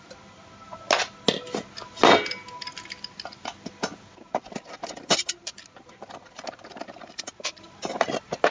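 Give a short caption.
Scattered clicks and light metallic clinks of a screwdriver and a sheet-metal hard-drive cage being handled while the drive's mounting screws are taken out.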